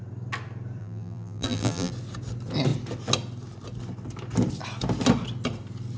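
A utensil scooping and scraping cooked rice out of a stainless steel colander: several short scrapes and light knocks against the colander, over a steady low hum.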